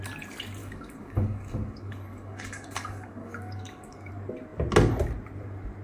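Wet handling and dripping of water as raw frogs are moved about in a stainless-steel sink, with scattered small knocks and one louder wet knock about five seconds in. A low steady hum runs underneath.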